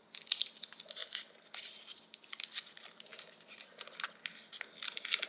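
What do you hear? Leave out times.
A quick run of crisp crunches from a piece of moulded chocolate.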